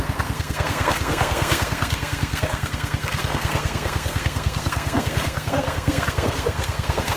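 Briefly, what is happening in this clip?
Water splashing and trickling as water buffalo wade and climb out of a muddy canal, over a steady low drone of an engine running.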